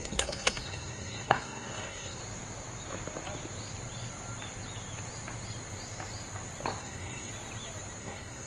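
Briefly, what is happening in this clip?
A steady, high-pitched chorus of insects such as crickets, with scattered small clicks and knocks from chopsticks, a bowl and other items being handled.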